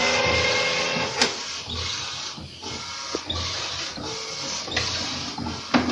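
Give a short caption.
Epson SureColor SC-P600 inkjet printer, converted to print on garments, printing.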